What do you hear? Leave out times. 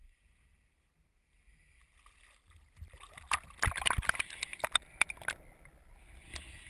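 Water sloshing and gurgling around a GoPro in its waterproof housing as it goes under the surface, with many irregular sharp knocks and clicks.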